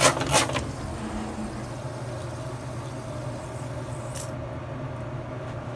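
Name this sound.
spray bottle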